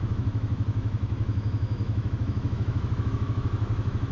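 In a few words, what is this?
motorcycle engine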